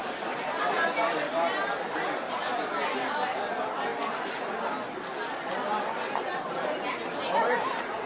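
Indistinct chatter of several people talking at once, a continuous babble of overlapping voices.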